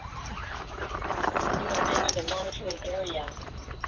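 A small dog whining in a wavering pitch for about a second, past the middle, after a short stretch of rustling noise.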